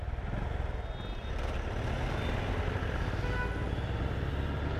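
Honda H'ness CB350's air-cooled single-cylinder engine running steadily as the motorcycle rides along in traffic, heard from the rider's seat.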